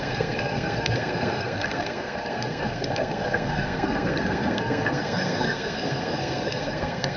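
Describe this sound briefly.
Muffled, steady rushing noise of water heard by an underwater camera in its housing while the diver swims.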